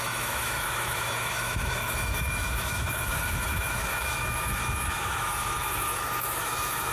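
Turbine-powered radio-controlled model helicopter, a scale Airbus EC135, flying with a steady high turbine whine over its rotor noise.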